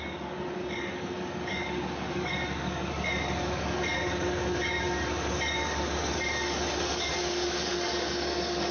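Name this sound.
diesel locomotive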